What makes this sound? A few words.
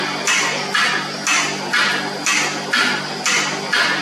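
ticking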